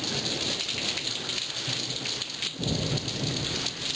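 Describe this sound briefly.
Heavy monsoon rain pouring steadily onto a concrete patio and puddles.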